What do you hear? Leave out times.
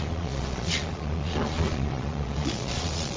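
Small cardboard reel boxes being handled and set down on a display counter: a few scattered knocks and scuffs.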